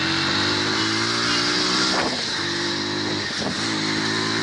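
Motorcycle engine running hard under acceleration, its pitch climbing and then dropping briefly about two seconds in and again a second and a half later, with a steady rush of wind noise on the moving bike.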